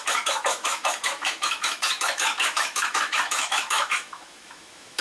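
A metal fork beating eggs in a china bowl: quick, even clicks of the fork against the bowl, about six or seven a second. The beating stops about four seconds in, and two light taps follow near the end.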